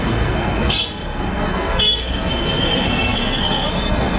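Bus-station traffic noise with vehicle horns honking: a short high-pitched honk about a second in, then a longer one held for about two seconds.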